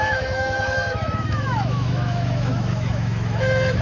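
Engine of a utility side-by-side running at low speed as it passes close by, a steady low hum that grows firmer about a second in. People's voices rise and fall over it.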